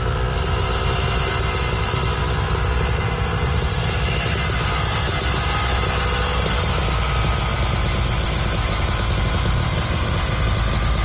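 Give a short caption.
Two-stroke dirt bike engine running steadily at idle, with a fast crackle of exhaust pulses.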